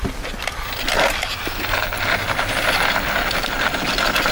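Scooter ridden along a dirt trail: irregular clicks and rattles over a low rumble as it rolls over the rough ground.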